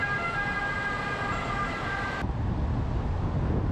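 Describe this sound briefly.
The flood-swollen Adige river rushes past as a steady noise.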